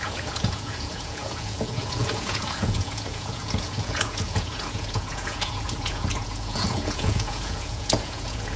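Beef keema gravy simmering and bubbling wetly in a karahi, with scattered little pops and the scrape of a slotted wooden spatula stirring it against the pan.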